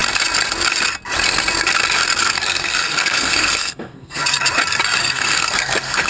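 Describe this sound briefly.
Drive motors of a 1 lb combat robot running, heard through the chassis it is mounted on, with the robot's low front plate rubbing and scraping along a hard floor. The noise cuts out briefly several times as the robot stops and starts again.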